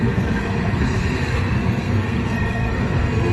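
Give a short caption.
Railroad tank cars of an ethanol freight train rolling past close by: a steady rumble of steel wheels on the rails.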